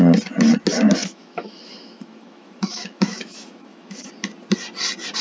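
Short scratchy strokes of a stylus rubbing across a drawing tablet in quick sweeps, mostly in the second half. Some low mumbling comes about a second in.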